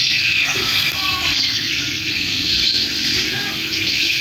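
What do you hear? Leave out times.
A distant flock of wetland birds calling continuously: a dense, steady chatter of high calls, with a few faint lower whistling calls here and there.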